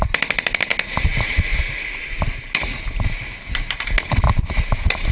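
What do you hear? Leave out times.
Automatic gunfire.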